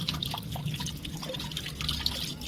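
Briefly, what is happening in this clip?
Steady trickling of running water, with a low steady hum underneath.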